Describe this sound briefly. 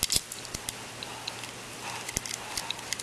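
Phillips screwdriver unscrewing small screws from a 2.5-inch hard drive's metal mounting bracket: irregular small clicks, scrapes and handling noise as the screws are turned out.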